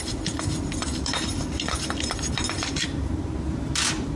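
Irregular light clicks and clinks of small tail light parts being handled as a bracket is taken off, with a short rustle near the end.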